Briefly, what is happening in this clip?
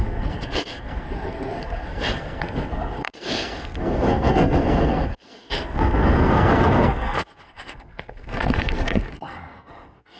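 Wind rumbling on a head-mounted action camera's microphone while a parkour runner moves, with scattered footfall and landing knocks on concrete. The sound cuts in and out sharply several times.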